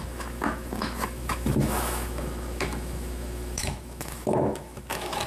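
Staples being pried out of the wooden board of a weight-bench pad with a staple puller: a string of short, sharp clicks, with a louder knock about four and a half seconds in.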